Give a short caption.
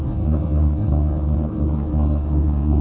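Steady low drone of a car's engine and road rumble, heard from inside the cabin.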